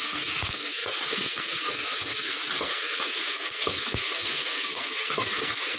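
Chopped garlic and onion frying in hot oil in a stainless steel pot: a steady sizzle with scattered crackles as the onion starts to brown.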